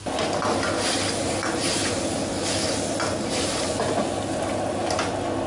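Spicy crayfish stir-frying in a wok: steady sizzling that starts about a quarter second in, with the spatula knocking sharply against the wok about five times as the food is tossed.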